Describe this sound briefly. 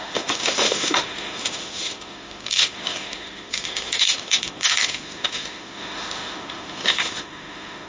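Thin dry wood kindling being split and snapped by hand: a series of sharp cracks and tearing sounds.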